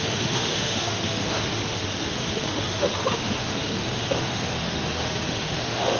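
Steady rushing of a shallow river flowing over rocks.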